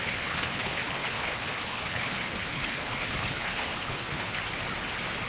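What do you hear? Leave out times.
Steady rain falling: an even hiss with no breaks or separate sounds.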